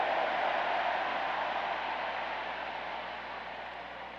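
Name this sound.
applause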